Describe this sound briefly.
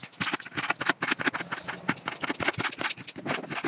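Chef's knife chopping tomatoes on a wooden cutting board.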